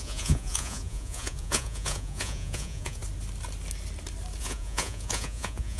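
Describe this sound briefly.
Tarot cards being shuffled by hand: a run of soft, irregular card clicks and slaps.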